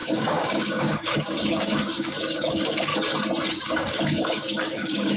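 Water running steadily, with a few faint knocks.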